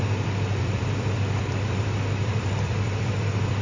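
Steady low hum and hiss of room background noise between sentences, with a couple of faint clicks near the middle.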